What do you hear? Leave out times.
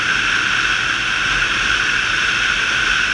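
Motorcycle riding at speed, heard from a bike-mounted camera: a steady rush of wind over the microphone, with the engine's hum underneath slowly climbing in pitch.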